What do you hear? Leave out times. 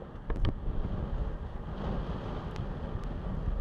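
Storm gusts and heavy rain, with the wind buffeting the microphone in a dense low rumble and a few sharp knocks.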